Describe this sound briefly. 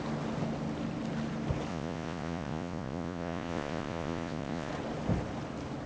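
Multi-engine Mercury outboard boats running at speed through the inlet: a steady, even-pitched outboard drone mixed with hull spray and wind on the microphone.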